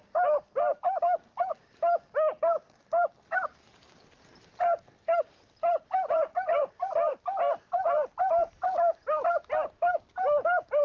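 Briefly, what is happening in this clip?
Pack of beagles baying in quick, overlapping barks while running a rabbit's track, hounds in full cry.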